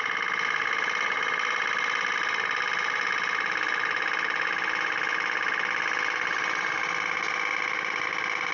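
Candle-heated pop-pop (putt-putt) toy boat running, its little boiler making a rapid, steady putt-putt buzz as it drives the boat through the water.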